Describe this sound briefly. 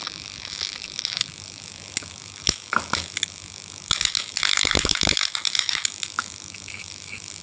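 Failing electric light flickering: irregular crackling, sputtering bursts of electrical buzz. They come in dense clusters separated by quieter stretches.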